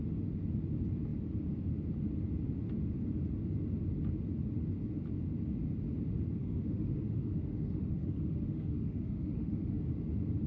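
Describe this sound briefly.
Jet airliner climbing after takeoff, heard inside the cabin: the steady, even rumble of the engines and rushing air.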